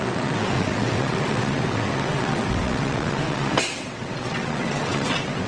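Steady hum and hiss of a floor fan, with a single sharp metallic clank about three and a half seconds in as the leg press machine's weight stack is lowered onto its rest at the end of the set.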